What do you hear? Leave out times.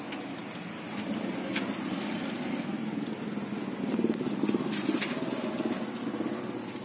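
Car engine idling: a steady, low, rough rumble, with a few light clicks over it.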